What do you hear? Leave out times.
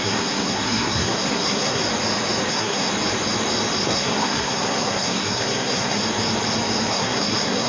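Crickets chirping steadily in an even, pulsing trill.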